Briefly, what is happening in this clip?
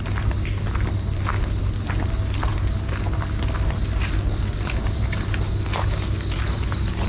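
Irregular footsteps on a dirt path, over a steady high-pitched insect trill and a low steady hum.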